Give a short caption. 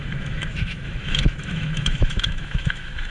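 Mountain bike rolling fast down a loose gravel and slate trail: tyres crunching over stones, the bike rattling and clattering, with frequent sharp knocks from rocks and bumps that cluster in several rough stretches. Wind buffets the helmet camera's microphone.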